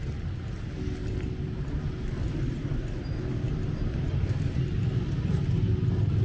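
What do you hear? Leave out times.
Street traffic.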